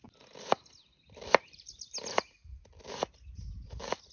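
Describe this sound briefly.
Meat cleaver chopping a red onion on a wooden cutting board.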